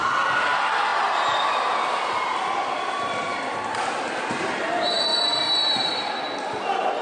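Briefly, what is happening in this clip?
Volleyball spike at the net.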